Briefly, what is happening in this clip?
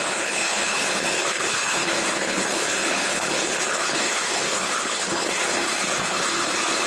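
Electric hand mixer running steadily with a high whine, its beaters churning flour into a thick cake batter in a mixing bowl.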